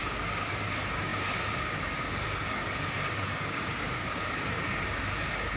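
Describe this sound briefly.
Heavy diesel trucks' engines running steadily.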